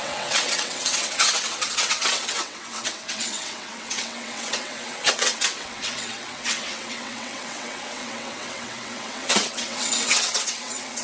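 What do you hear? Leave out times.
Shark upright vacuum cleaner running with a steady motor hum while pushed over carpet, with clusters of clicks and crackles as small bits of debris rattle up into it.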